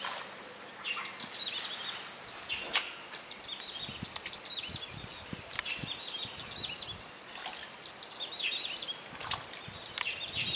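A bird singing short, chirpy twittering phrases, repeated every second or two, with a few sharp clicks in between.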